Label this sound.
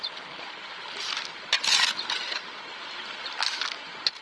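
gold pan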